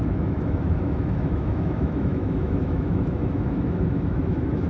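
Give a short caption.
Steady low rush of jet engines and airflow heard inside an airliner's cabin while it climbs after takeoff.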